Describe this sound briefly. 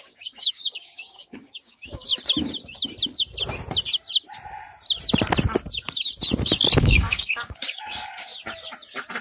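Young desi chicks peeping in quick runs of short, high notes, broken by several loud flurries of wing flapping.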